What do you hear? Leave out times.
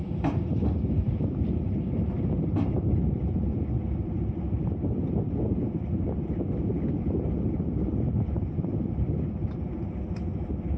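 SM42 diesel shunting locomotive running as it moves with a rake of passenger coaches.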